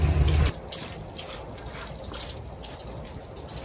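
Light rain dripping: scattered drip ticks over a faint steady hiss, after a low rumble that stops within the first second.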